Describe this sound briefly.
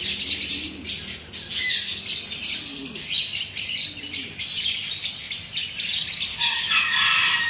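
Lovebirds chattering: continuous high twittering.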